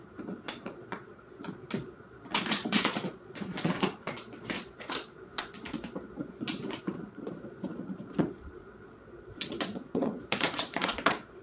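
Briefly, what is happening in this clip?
A puppy chewing and gnawing on something, making irregular sharp clicks and crackles.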